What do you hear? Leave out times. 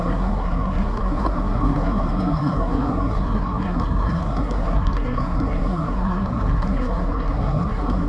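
Steady rush of wind buffeting the microphone of a camera on a bicycle moving at around 26 to 43 km/h, mixed with road noise.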